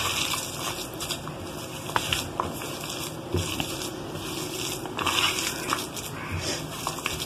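A bare hand squishing and kneading mashed boiled potato with chopped onion and herbs on a steel plate: faint, irregular squishing and rustling with a few small clicks.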